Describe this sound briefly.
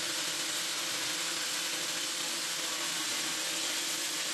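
Hand-held angle grinder with a sanding attachment running against wood, a steady rasping of abrasive on the inside of a wooden vase over the motor's whine.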